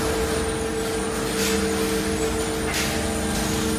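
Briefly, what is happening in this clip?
Industrial plant machinery running steadily: a loud hum made of several steady tones over a rumble.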